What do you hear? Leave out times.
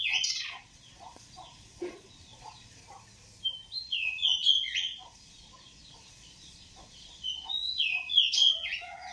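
Caged male pied bushchat (decu) singing.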